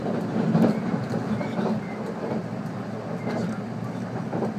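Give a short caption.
Passenger car of a 485-series electric train running at speed, heard from inside the cabin: a steady rumble of wheels on rail, with irregular clacks over rail joints and a few louder surges.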